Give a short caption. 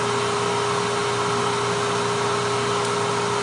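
Royal upright vacuum cleaner, a rebadged Hoover Tempo, running at full power with its nozzle sealed on an airflow test box, a steady whine with a strong hum.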